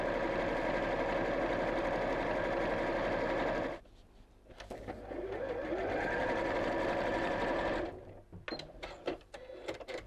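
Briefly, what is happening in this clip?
Domestic electric sewing machine stitching quilting lines through fabric and fusible foam: a few slow stitches.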